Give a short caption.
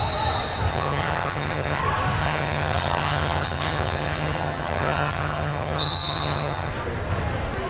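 Basketball game in an echoing gym: a ball bouncing on the hardwood floor among players' and spectators' shouts and chatter, with a few short high squeaks.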